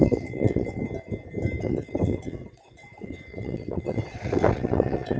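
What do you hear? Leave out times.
Wind buffeting the microphone in gusts over a grazing flock of sheep and goats, with a bell ringing steadily.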